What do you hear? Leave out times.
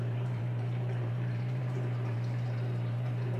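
Steady low hum of the tank's water pump, with a faint trickle and bubbling of water.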